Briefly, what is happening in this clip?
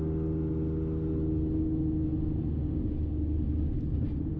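A straight-piped 2018 Ford Explorer Sport's twin-turbo V6 (catless downpipes, X-pipe, Borla S-Type cat-back) runs loud inside the cabin at highway speed.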